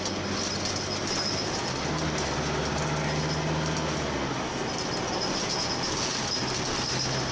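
Interior sound of a Scania K230UB Omnilink bus under way: the rear-mounted diesel engine runs with rattles from the body and fittings. The engine note grows louder and higher about one and a half seconds in, then drops back about halfway through.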